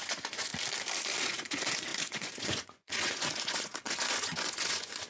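Plastic snack wrapper crinkling and rustling in quick, irregular crackles as it is handled and opened, stopping briefly twice.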